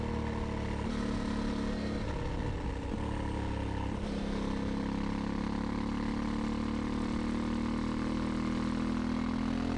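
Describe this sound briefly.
Honda Africa Twin 1100's parallel-twin engine running on the move, its pitch dropping and climbing again several times as the revs change.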